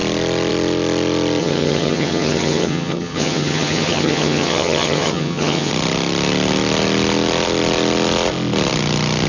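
Cruiser motorcycle doing a burnout: the engine is held at high revs while the rear tyre spins and smokes on the pavement. The revs sag and climb back three times, then drop away near the end as the throttle is let off.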